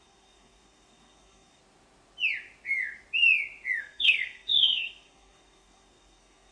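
Caged green-winged saltator (trinca-ferro) singing one loud whistled phrase of six falling notes in about three seconds, starting about two and a half seconds in.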